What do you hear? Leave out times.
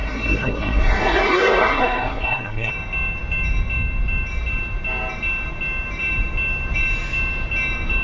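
Amtrak California diesel locomotive horn sounding the grade-crossing signal: two long blasts, a short one.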